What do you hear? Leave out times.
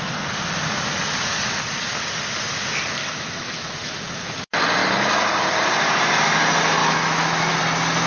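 Diesel semi trucks passing on a highway, engine running and tyres on the road, in a steady rush of traffic noise.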